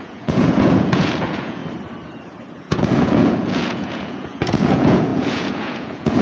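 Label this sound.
fireworks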